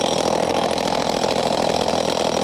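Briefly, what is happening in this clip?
Engine-driven road-building machinery running steadily and loudly, one continuous engine drone without pauses.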